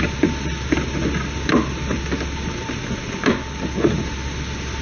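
Irregular hard plastic clicks and knocks as an aftermarket fog light is handled and pushed into its bracket in a VW Golf Mk6's front bumper opening. There are about half a dozen of them; two sharp snaps, a third of the way in and just past halfway, are the loudest.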